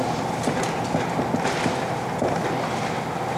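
Dry-erase marker writing on a whiteboard: a few faint taps and short squeaks over a steady room noise.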